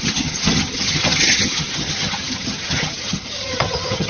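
Young goats shuffling about on straw bedding: rustling and small hoof knocks, with one faint short bleat near the end.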